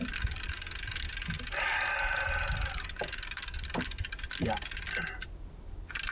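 Conventional fishing reel being cranked to bring in line, a dense run of fine clicks over a low steady rumble, with a short rush of noise about two seconds in.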